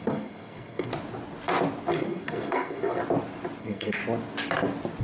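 Irregular sharp clicks and taps from small plastic accessories and packaging being handled, about a dozen in all, the loudest a little under one and a half seconds in.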